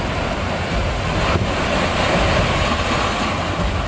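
Steady rushing noise of the Alaknanda river in flood, its swollen water surging past.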